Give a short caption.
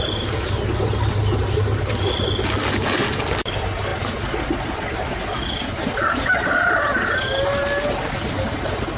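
Insects trilling in a steady, faint high chorus.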